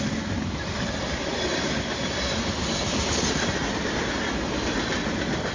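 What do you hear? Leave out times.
Freight train cars rolling past close by: a steady, loud rumble of steel wheels on rail with clickety-clack over the rail joints and faint thin whining tones from the wheels.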